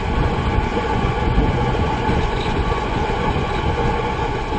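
Steady rush of wind and road noise on a handlebar-mounted GoPro, from a road bike at racing speed of about 32 mph.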